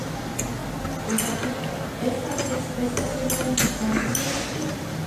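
Irregular light metallic clicks and clinks of an adjustable wrench working the nut that holds a blender motor's metal cooling fan.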